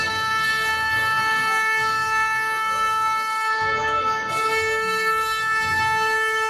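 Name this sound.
horn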